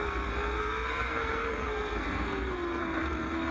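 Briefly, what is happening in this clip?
Sprint car's V8 engine heard onboard at racing speed.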